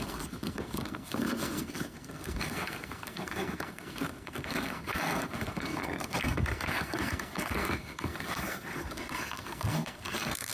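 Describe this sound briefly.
Cardboard scenery pieces of a Playmobil Pirates advent calendar being handled and pressed together by hand: irregular rustling, scraping and small taps.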